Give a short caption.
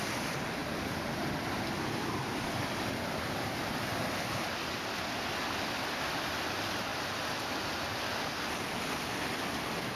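Rushing mountain stream cascading over rocks.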